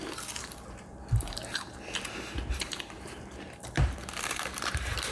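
Biting into and chewing crunchy fried peach mango pies, with a few sharp crunches of the crisp crust about a second in, about three and a half seconds in, and twice near the end.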